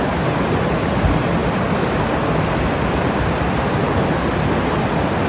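Waterfall: a steady, even rush of falling water, with a brief low thump about a second in.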